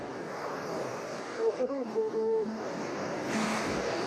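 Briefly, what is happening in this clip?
Heavy surf breaking and washing around in the shallows: a steady rush of foaming water.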